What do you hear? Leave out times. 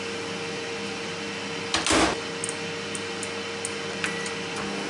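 Four sharp knocks and clunks as a plate under a plastic microwave cover is set into a built-in microwave and its door is shut.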